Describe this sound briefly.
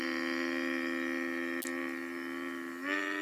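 A boy's voice imitating a monster truck engine.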